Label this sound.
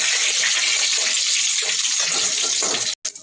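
frying oil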